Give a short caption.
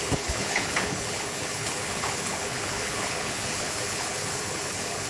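Hot oil sizzling steadily as masala puris deep-fry in a pan.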